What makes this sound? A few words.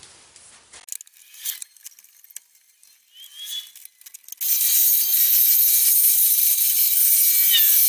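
scroll saw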